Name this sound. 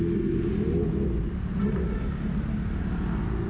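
motorcycle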